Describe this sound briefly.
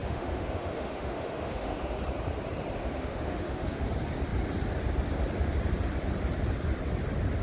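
Steady, rushing roar of the Horseshoe Falls at Niagara, with a heavy low rumble and wind buffeting the microphone.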